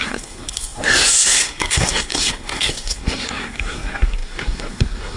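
Close-miked eating sounds: a mouthful of chicken kabsa rice being chewed, with wet mouth clicks and small crackles throughout. A short hissing sound comes about a second in.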